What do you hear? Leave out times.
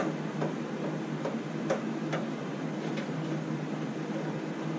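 Irregular sharp clicks and taps of a Phillips screwdriver and small screws against the sheet-metal panel of an ultrasonic cleaner, around its power-switch module.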